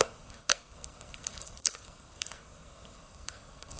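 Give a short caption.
A flexible rubber mould being flexed and peeled off a freshly cured cast of gypsum-like casting compound, with soft squishing and rubbing and a few sharp clicks.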